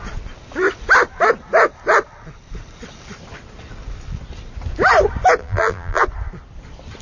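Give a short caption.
Rottweiler puppies barking in play: short, sharp barks in quick runs of three to six.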